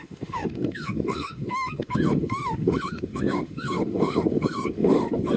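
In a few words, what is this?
animal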